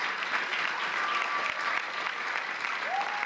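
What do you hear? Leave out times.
A large audience applauding, with a few held shouts and whoops rising above the clapping.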